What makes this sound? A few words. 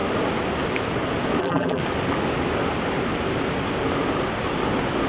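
ambience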